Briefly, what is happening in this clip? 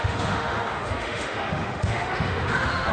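Voices talking in a large gym hall over many short, repeated thuds on the wooden floor.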